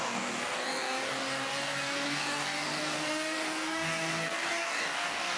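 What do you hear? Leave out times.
Nissan Skyline R32 GT-R's RB26DETT straight-six, converted to a big single BorgWarner turbo, running under load on a dyno during tuning. Its note is held at a series of steady engine speeds that step up and down.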